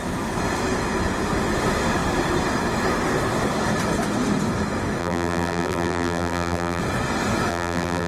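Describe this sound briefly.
Freight train of open box wagons passing close at speed: a loud, steady rumble of wheels on the rails with a rapid clickety-clack.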